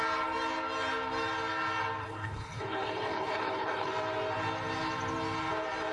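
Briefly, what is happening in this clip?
A diesel locomotive's multi-chime air horn blows a string of long blasts with short breaks between them.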